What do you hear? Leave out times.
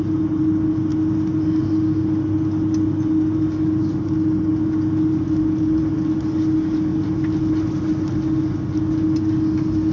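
Cabin noise of an Airbus A330 taxiing: a steady, loud drone from the engines and the cabin air system, with one constant humming tone over it.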